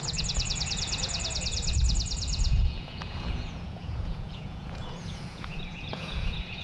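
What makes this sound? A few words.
bird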